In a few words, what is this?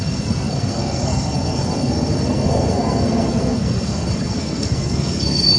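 background noise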